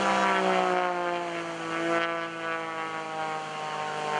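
Pitts S-1S aerobatic biplane flying overhead, its piston engine and propeller droning loud and steady, the pitch falling slowly.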